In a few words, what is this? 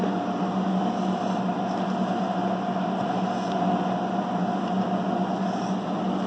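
fan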